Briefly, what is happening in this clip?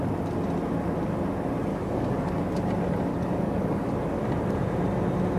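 Volvo FH truck's diesel engine droning steadily with road noise, heard from inside the cab while driving.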